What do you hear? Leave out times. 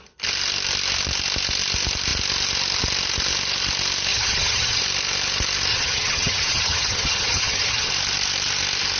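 A hand ratchet on a seized exhaust manifold bolt clicks in short, irregular strokes.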